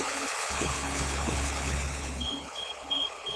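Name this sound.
boat trailer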